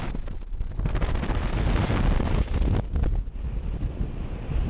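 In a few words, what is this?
wind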